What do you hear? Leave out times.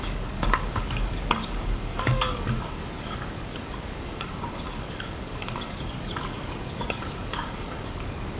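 Outdoor pickleball play.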